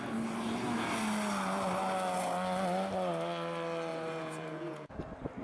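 Rally car engine at full throttle passing the stage at speed, loud and building, its pitch dropping in a few steps. The sound cuts off abruptly near the end.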